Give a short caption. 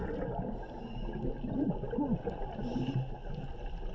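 Underwater recording of a scuba diver's breathing.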